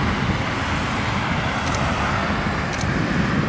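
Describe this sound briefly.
Airbus A380's four turbofan engines at takeoff power as the airliner rolls down the runway and lifts off.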